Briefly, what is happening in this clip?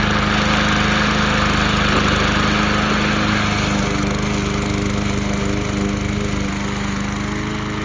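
New Troy-Bilt walk-behind gas lawn mower pull-started.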